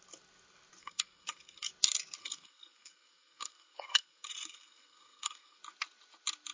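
Scattered small clicks, knocks and scrapes of a plastic radio case and circuit board being handled and fitted back together, with a few brief scraping patches in the middle.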